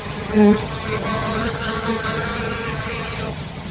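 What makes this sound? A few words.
honey bee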